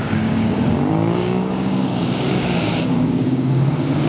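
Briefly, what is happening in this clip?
Big-engined lifted mud trucks revving hard under load, the pitch repeatedly climbing and falling as they are driven through mud.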